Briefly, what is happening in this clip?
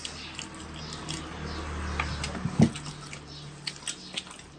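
Close-up eating sounds: chewing and small wet mouth clicks, with fingers mixing rice on plates.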